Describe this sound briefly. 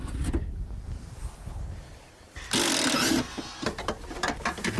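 Hands working the metal windshield wiper linkage assembly free from the cowl, giving scattered knocks and clicks of metal parts.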